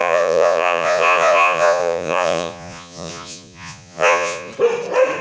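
A dog yelping and whimpering in short, high-pitched calls, with a quieter gap of about a second and a half beginning some two and a half seconds in.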